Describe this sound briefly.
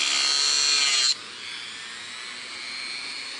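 Handheld rotary tool with a small cut-off disc cutting through thin plywood inside a model glider's fuselage. The motor's whine sags in pitch each time the disc bites.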